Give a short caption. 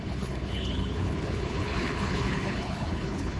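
Steady low rumble of street background noise.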